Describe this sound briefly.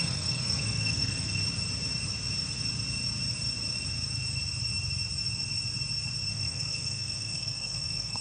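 Steady high-pitched insect drone over a loud, even low rumble.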